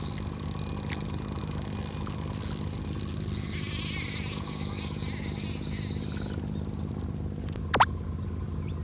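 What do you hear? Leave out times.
Steady low machine hum.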